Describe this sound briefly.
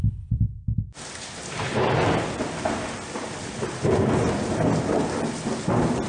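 Thunder rumbling over steady rain.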